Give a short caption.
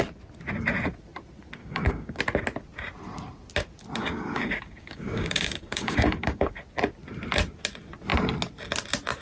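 Irregular small clicks, taps and scraping, with stretches of rustling, from hands and a pointed tool working a micro servo and its wires in a foam wing's servo bay.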